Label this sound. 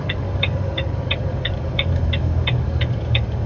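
turn signal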